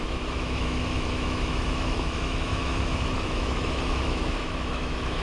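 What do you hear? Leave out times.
Husqvarna Norden 901's parallel-twin engine running under way at a steady riding speed, its pitch shifting a few times with the throttle, over steady wind and road noise on the gravel two-track.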